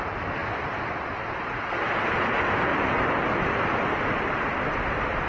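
Ocean surf breaking and washing over a rocky coral-rubble shore, swelling louder about one and a half seconds in as a wave comes in.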